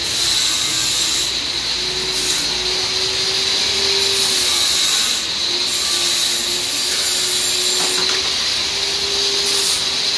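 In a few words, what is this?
machine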